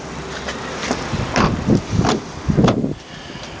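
Car doors on a Volvo V50 being handled: a quick run of knocks and clunks in the middle, the last and deepest about three seconds in.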